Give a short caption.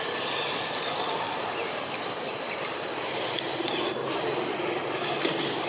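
Outdoor forest ambience: a steady faint hiss with scattered high bird chirps and a few small sharp clicks.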